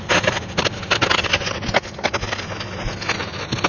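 Packing material being handled and pulled open by hand: irregular crackling rustles and sharp clicks, with one louder click about two seconds in.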